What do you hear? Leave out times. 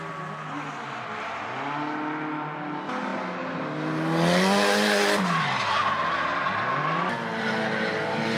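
Nissan Silvia S14 drift car's engine revving up and falling back again and again as it slides through corners.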